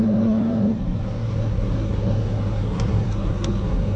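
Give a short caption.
BMW Z4 M's S54 straight-six, fitted with a carbon airbox and axle-back exhaust, heard from inside the cabin while driving: mostly a steady part-throttle engine note at moderate revs, with two brief upward flicks in pitch along the way.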